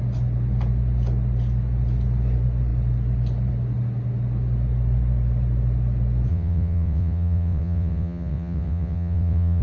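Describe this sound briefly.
Steady low electrical hum over a deep rumble.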